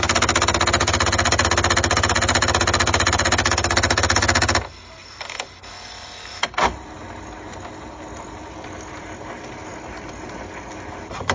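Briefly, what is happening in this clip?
HP Envy 5010 printer's drive mechanism, a motor turning a worm gear against a white plastic gear, making an awful racket.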